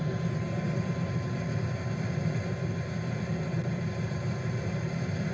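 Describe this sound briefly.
Steady aircraft engine drone heard from inside the aircraft: a continuous low hum with a faint steady whine above it.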